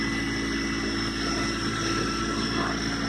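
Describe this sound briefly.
A small cabin cruiser's engine running steadily under way, a constant drone with a few held tones over the rush of water, heard from inside the boat's covered cockpit.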